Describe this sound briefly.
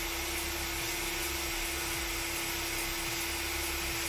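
Makita 700C router spindle on a CNC machine running at one steady high pitch while its bit mills a thin sheet.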